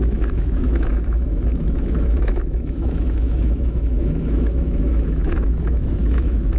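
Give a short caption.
Steady low rumble of wind on the camera's microphone during a mountain bike ride, with tyre noise and scattered clicks and rattles from the bike over a gravel track.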